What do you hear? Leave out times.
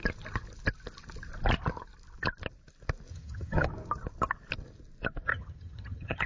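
Underwater sound of a freediver swimming along a reef: water moving past the camera housing, with irregular sharp clicks and pops.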